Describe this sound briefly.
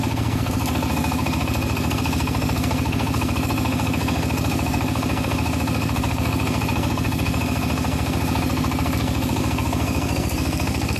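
Small single-cylinder diesel engine driving a portable welding generator, running steadily with a rapid, even knocking beat.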